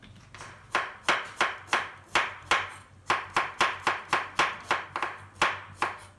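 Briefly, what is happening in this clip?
Kitchen knife slicing shallots on a wooden cutting board.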